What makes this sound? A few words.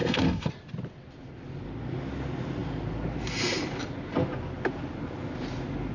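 car door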